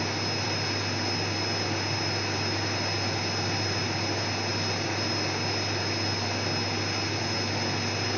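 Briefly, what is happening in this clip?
Aquarium pumps and aeration running.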